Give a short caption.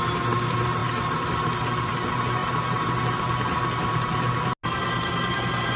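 Electric mixer motor running with a steady whine as its beaters whip eggs into sugar and olive oil until the batter turns pale.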